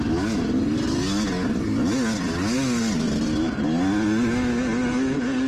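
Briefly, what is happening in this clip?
Yamaha YZ250 two-stroke single-cylinder dirt bike engine ridden hard, its pitch rising and falling over and over as the throttle is worked.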